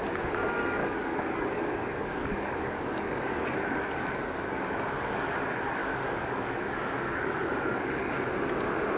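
Steady wind rush and tyre rumble from riding a bicycle, picked up by a chest-mounted action camera's microphone.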